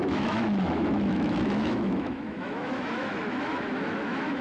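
Several open-wheel racing car engines revving on the starting grid, their pitch rising and falling as the throttles are blipped.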